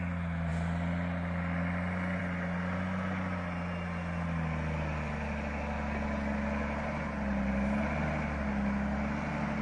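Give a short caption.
Loaded cab-over log truck's diesel engine working steadily on a dirt road, its engine note shifting up and down several times and growing louder as the truck approaches.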